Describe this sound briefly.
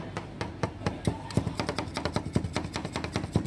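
Two metal spatulas rapidly chopping and tapping on a frozen steel cold plate, mixing nuts into rolled ice cream base.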